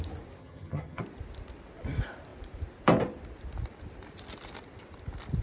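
Scattered knocks and rustles of someone stepping on dry leaves and setting a ceramic mug down on the steel top of a wood stove, with one sharp clack about two and a half seconds in, the loudest.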